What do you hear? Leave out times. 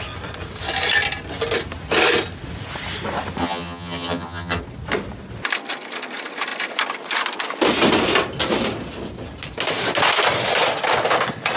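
Stainless-steel wood stove parts being handled.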